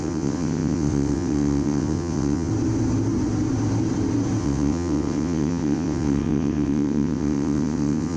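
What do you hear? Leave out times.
Steady loud cockpit noise of an A-10 Thunderbolt II in flight, heard inside the cockpit: its two General Electric TF34 turbofan engines and the airflow over the canopy, a low drone with a thin high whine above it.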